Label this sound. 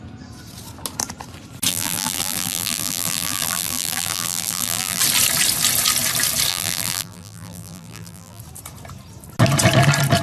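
scrubbing brush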